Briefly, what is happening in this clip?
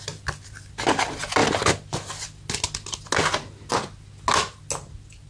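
Phone accessories and packaging being handled in a cardboard box: scattered rustles, clicks and knocks of cables, plastic and card.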